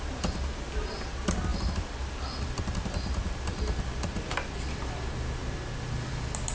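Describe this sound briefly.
Computer keyboard typing.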